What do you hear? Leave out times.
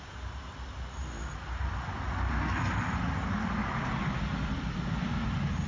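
A passing motor vehicle.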